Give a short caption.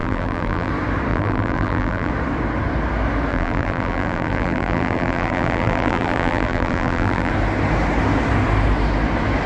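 Road traffic: a steady wash of car tyre and engine noise, swelling and easing as cars pass one after another.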